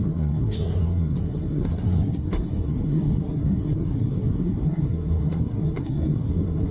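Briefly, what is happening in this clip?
Cabin noise of a Boeing 737-500 moving along the ground: a steady low rumble from its CFM56-3 engines at low power and the wheels rolling, with a couple of light clicks.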